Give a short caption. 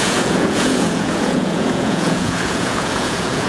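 Wind buffeting the microphone over the sound of the sea.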